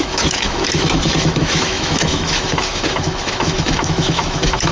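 Cloth rubbing and rustling as it wipes the inside of a resin printer's housing clean of fingerprints, with irregular small clicks and knocks from hands handling the printer parts.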